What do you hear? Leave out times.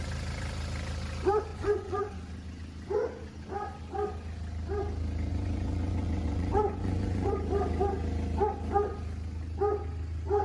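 A dog barking repeatedly in clusters.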